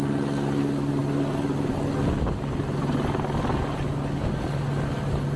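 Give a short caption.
Helicopter hovering overhead, its rotor and engine giving a steady, loud drone.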